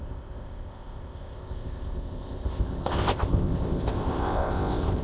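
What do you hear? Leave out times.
Via Rail F40PH diesel locomotive and LRC passenger coaches passing directly underneath.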